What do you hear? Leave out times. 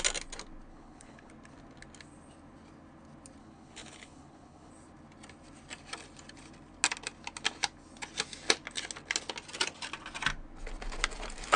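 Hands unpacking a pen display's accessories.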